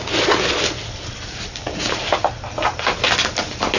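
Woven fabric chafe-guard sleeve rustling as it is bundled by hand and bound with a thin three-strand rope, with a run of short light ticks and scrapes from about two seconds in as the rope is wrapped.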